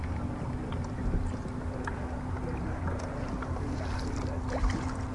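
Wind rumbling on the microphone aboard a boat on open water, over a steady low hum, with faint small ticks here and there.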